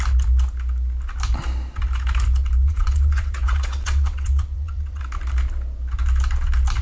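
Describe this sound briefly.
Typing on a computer keyboard: runs of rapid keystroke clicks.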